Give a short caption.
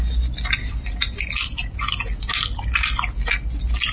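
A person chewing and biting into a sauced chicken drumstick close to the microphone: many quick, irregular clicks and crackles of mouth and meat, over a steady low hum.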